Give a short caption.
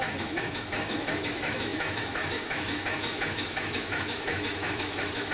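Belt-driven stone flour mill running, its millstones grinding corn into flour with a steady mechanical rattle on a fast, even beat.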